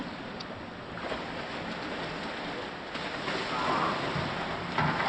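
Water splashing and sloshing as a small whitewater kayak is hand-rolled upright, over a steady wash of indoor-pool noise; the splashing grows louder in the second half.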